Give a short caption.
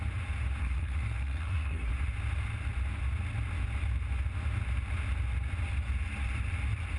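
Motorcycle riding along at speed: wind rushing and buffeting over the mounted camera's microphone, with the engine running underneath.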